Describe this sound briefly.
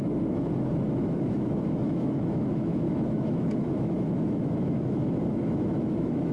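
Steady cabin noise inside a Boeing 737-800 climbing after take-off: its CFM56-7B turbofan engines and the airflow past the fuselage heard as an even low rumble with a hiss over it.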